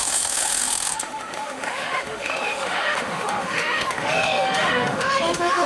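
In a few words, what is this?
crowd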